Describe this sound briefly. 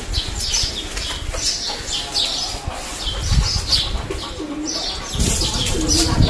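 Small birds chirping over and over, short high calls.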